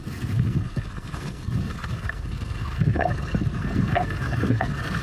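Lake water rushing and splashing against an inflatable towable tube as it is pulled along, with wind buffeting the tube-mounted camera as an uneven low rumble.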